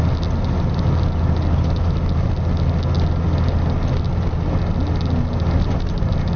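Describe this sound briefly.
Car driving steadily, heard from inside the cabin: a constant low engine hum with tyre and road rumble from a snowy road.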